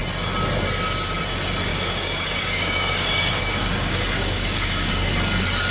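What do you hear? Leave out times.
Diesel-hauled train passing, with wheels squealing on the rails in short high-pitched squeals that come and go over a steady low rumble.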